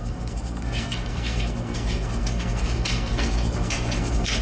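Garlic powder shaken from a plastic spice shaker in several short strokes, with a steady low hum underneath.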